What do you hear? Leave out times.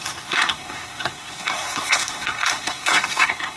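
Light clicks and rattles of a tape measure being handled and held against a cabinet door.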